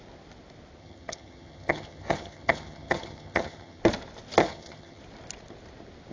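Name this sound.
wood chopping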